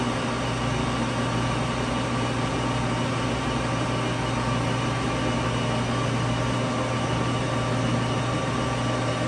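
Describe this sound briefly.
Clausing-Metosa 1340S 13x40 gap-bed lathe running with its spindle under power and the lead screw engaged to drive the carriage through the half nut for threading: a steady gear-driven hum with several steady tones layered over a strong low drone.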